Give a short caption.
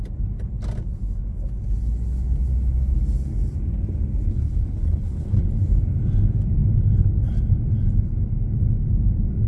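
A car driving along a road, giving a steady low rumble of engine and road noise.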